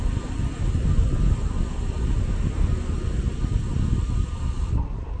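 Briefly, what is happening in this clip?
Wind buffeting the microphone of a moving bicycle as a low, uneven rumble.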